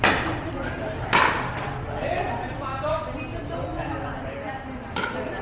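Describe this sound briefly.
Pickleball rally.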